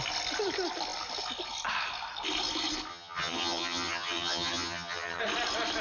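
A steady rushing, hissing water sound, comically standing in for a woman peeing and a toilet flushing. It breaks off briefly about two and a half seconds in.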